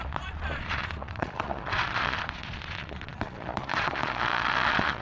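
Consumer fireworks and firecrackers going off: scattered sharp bangs, with a quick cluster of them about three and a half to four seconds in, over a steady crackling hiss.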